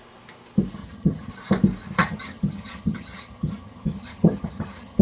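Marker pen writing on a whiteboard: a quick, uneven series of short taps and strokes as letters are drawn, starting about half a second in.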